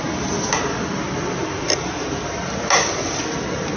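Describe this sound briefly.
Hands opening and turning the stiff cardboard pages of a board book on a tabletop: a few light clicks and taps.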